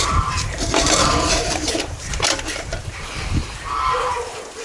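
A farm animal calling twice, short pitched calls near the start and about four seconds in, amid scattered sharp clicks and knocks over a low rumble that fades near the end.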